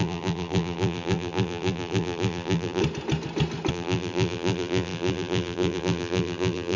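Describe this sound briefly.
Single-cylinder diesel engine of the water-pump type, fitted in a 1986 Royal Enfield Bullet, idling with a steady, rapid diesel knock.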